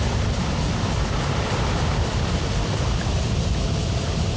Tamsui River, New Taipei City - Sitting on the river bank
Sitting on the river bank, Cicadas cry, The sound of the river
Zoom H2n MS+XY
New Taipei City, Taiwan, 18 July 2015, 06:39